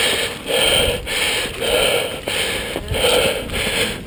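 Heavy, rapid breathing of a hiker out of breath from climbing the steep Half Dome cables, with a breath about every half second.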